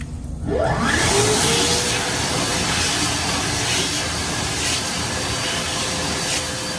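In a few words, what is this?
hand dryer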